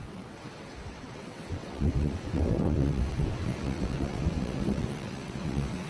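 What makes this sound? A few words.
rain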